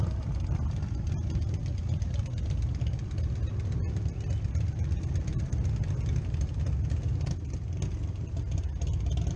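Motorcycle engine idling steadily, with voices in the background.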